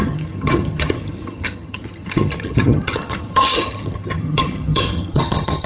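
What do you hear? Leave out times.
A metal potato masher mashes soft cooked eggplant and tomato in a metal pressure-cooker pot.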